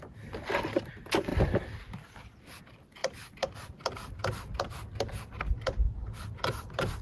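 Trigger spray bottle squirted repeatedly onto a freshly patched tire sidewall, short quick spritzes about two or three a second from about three seconds in, to check the repair for air leaks. A few softer handling sounds come before the spraying.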